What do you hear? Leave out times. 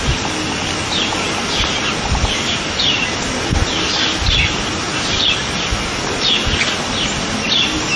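Small birds chirping over and over in short notes against a steady hiss of outdoor background noise.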